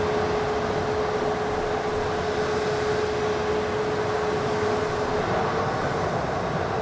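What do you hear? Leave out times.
Boeing 737-300's CFM56-3 turbofan engines running at taxi power, a steady hum and roar.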